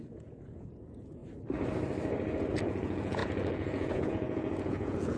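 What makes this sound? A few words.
engine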